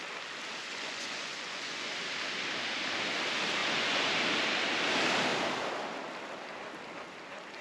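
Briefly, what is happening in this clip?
Waves breaking and washing over a shingle beach.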